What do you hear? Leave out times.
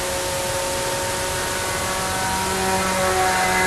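Homemade foam RC biplane's motor and propeller buzzing as it flies overhead, the pitch of the whine changing a few times.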